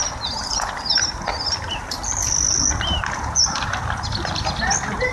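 Small birds chirping in quick, repeated high phrases over a low steady rumble, with scattered sharp crackles from burning grass and brush.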